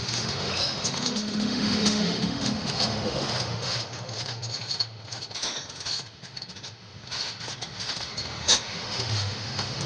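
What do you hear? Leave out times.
Metal hand tools clicking and clinking as a motorcycle is worked on.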